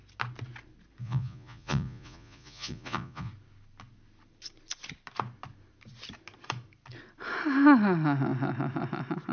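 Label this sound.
playing cards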